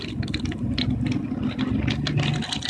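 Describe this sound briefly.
Steady low rumble of city traffic.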